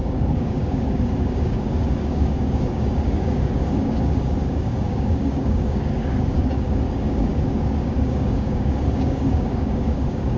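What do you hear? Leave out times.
Steady low rumble of tyre, road and engine noise inside a vehicle's cabin while driving at motorway speed, with a faint constant hum and no distinct events.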